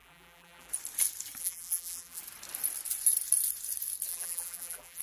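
A ball prop covered in small shiny beads clinks and jingles as it is lifted out of a metal bowl and turned in the hands. The light, high-pitched clicking starts about a second in and goes on until near the end.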